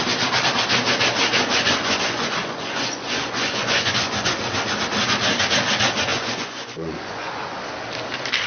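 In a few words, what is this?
scrubbing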